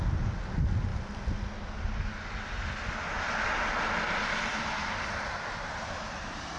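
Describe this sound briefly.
Vehicles passing on a road.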